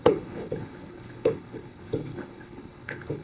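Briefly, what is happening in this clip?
A spoon clicking and scraping against a glass of pasta as food is scooped out.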